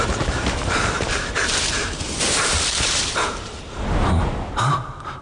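Soundtrack effects of hurried footsteps and heavy breathing, with a rushing swell about halfway through and two sharper sounds near the end before it fades.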